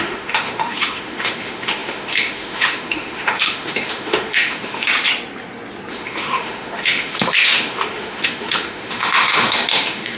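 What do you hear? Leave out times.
Metal fork clinking and scraping on ceramic dinner plates in many sharp, irregular clicks.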